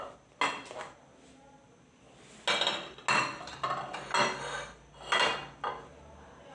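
Kitchenware knocking and clattering on a stone countertop, about seven separate knocks, as plastic mixing bowls and a glass plate of herbs are handled while chicken marinade is mixed by hand.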